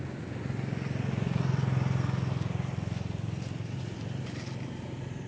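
A motor vehicle's engine passing on a nearby road, its low hum swelling to a peak about one and a half seconds in and then fading away. A couple of light clicks about four and a half seconds in.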